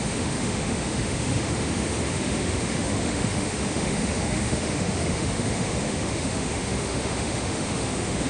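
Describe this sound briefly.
River in flood: a torrent of muddy floodwater carrying stones and debris, heard as a loud, steady rushing noise that does not let up.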